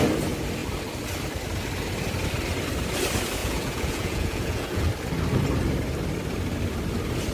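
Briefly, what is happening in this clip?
Low, steady rumble of truck engines as loaded trucks drive up the steel ramp onto a ferry.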